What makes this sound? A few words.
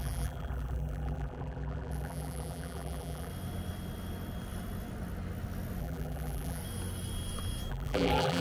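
chainsaw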